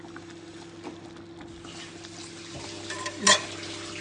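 A spoon stirring a pot of sweet potato simmering in thick coconut milk, with small scrapes and clinks. About three and a half seconds in, a utensil strikes the pot once in a sharp, loud clink. A steady low hum runs underneath.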